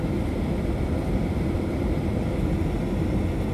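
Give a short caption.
Steady cabin noise inside a Boeing 737-800 descending on approach: the low rumble of its CFM56-7B engines and airflow along the fuselage.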